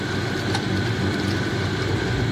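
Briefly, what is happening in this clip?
Power-driven sugarcane crusher running steadily, its drive making a constant mechanical drone with a steady whine as cane is fed between the rollers to press out juice.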